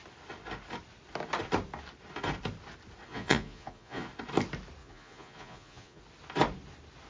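Hand-pushed carving gouge slicing into alder wood: about seven short, crisp cuts at uneven intervals as chips break away, the loudest near the end.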